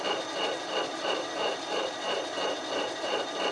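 An end mill in a milling machine cutting along the top edge of welded steel angle iron, cleaning the surface down to height. It is a steady cutting sound with a regular pulse several times a second.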